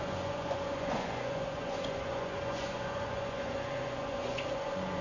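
A steady mechanical hum, with a few faint light clicks as a paint can and mixing cup are handled.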